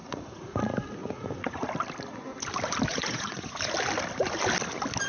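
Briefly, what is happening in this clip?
Water slapping and splashing against a small boat on a river, with scattered sharp knocks and clicks on the boat.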